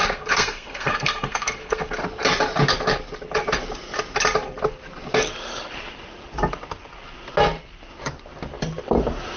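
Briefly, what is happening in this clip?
Irregular clanks, clicks and knocks of a metal resin-casting pressure pot being handled: its clamp knobs turned and its gauge-fitted lid lifted and set down.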